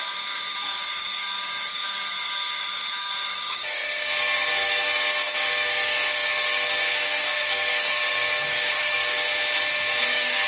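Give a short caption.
Manual milling machine running.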